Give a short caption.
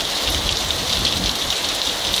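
Heavy rain pouring steadily onto trees and ground: a dense, even patter of drops.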